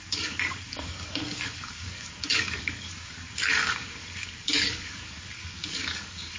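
Steel ladle stirring and scraping through coconut oil boiling with chopped shallots and hibiscus in a black kadai, with liquid sloshing and sizzling in short, irregular strokes. The oil is being stirred so the ingredients don't burn.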